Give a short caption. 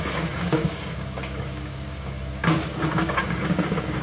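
CAT 307E mini excavator's diesel engine running steadily, with the steel bucket crunching and scraping through soil and stones several times.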